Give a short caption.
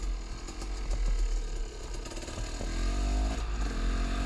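KTM two-stroke supermoto engine running as the bike is ridden, its pitch rising and falling with the throttle.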